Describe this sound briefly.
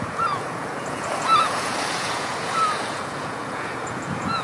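Surf washing on a rocky shore in strong wind, rising and falling in slow swells.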